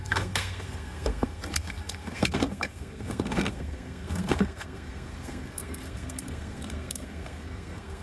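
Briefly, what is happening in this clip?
Irregular clicks, knocks and clatter as the plastic interior trim of a car cabin is handled, over a steady low hum.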